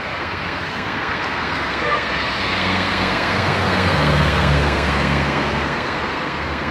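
Steady highway traffic noise. A vehicle's engine rises in level about halfway through and then fades a little as it passes.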